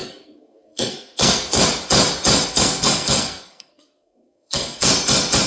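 Small hammer tapping brass pads into the slider of a Mitutoyo height gauge: two single taps, then a quick run of about eight, a pause, and about five more.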